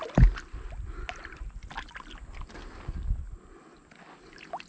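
Small splashes, drips and clicks of water as a just-landed bass is held and unhooked by hand at the surface, with a thump about half a second in followed by a low rumble for about three seconds.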